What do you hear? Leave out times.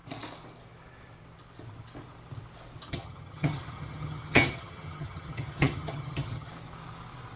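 Sharp metallic clicks and taps at irregular intervals from a brass clock movement as its mainspring is let down with a let-down key, the click released to let the spring slowly unwind.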